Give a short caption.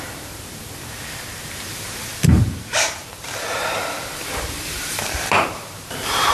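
A man breathing hard in short, shaky breaths.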